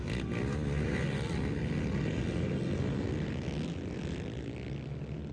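A pack of racing ATVs (quads) revving hard through the first turn just after the start, many engines running together into one dense drone. It fades slightly near the end as the pack pulls away.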